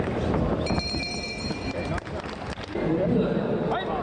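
Indistinct voices in a large hall with scattered thuds of boxing gloves and shuffling footwork from a sparring bout in the ring; a high steady tone sounds for about a second near the middle.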